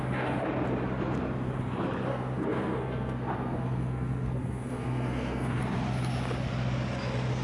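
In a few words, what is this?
engine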